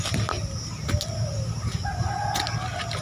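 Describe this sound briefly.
A rooster crowing faintly.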